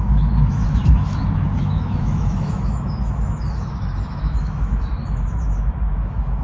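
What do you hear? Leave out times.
Small birds chirping on and off in the background, over a steady low rumble.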